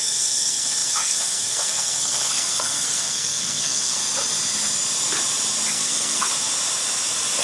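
Steady high-pitched hiss of an insect chorus in the trees, with faint short chirps now and then.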